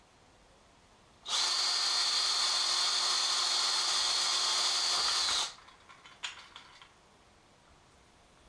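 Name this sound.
drill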